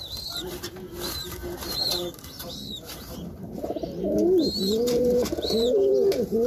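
White Indian fantail (Lokkha) pigeons cooing: a run of low, rolling, arching coos that grows much louder about halfway through. Faint higher chirps repeat behind them.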